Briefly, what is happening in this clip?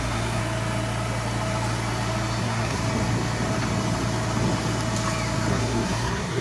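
Heavy diesel engines of a backhoe loader and a tipper truck running steadily at a loading pit.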